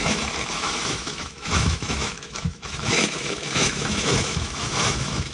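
Thin plastic packaging crinkling and rustling in the hands as a parcel is pulled open, with uneven crackles throughout.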